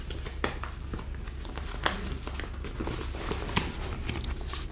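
Paper and packaging crinkling and rustling as a sheet of name-tag stickers is pulled from its envelope and handled, with scattered sharp crackles, the loudest about two seconds and nearly four seconds in.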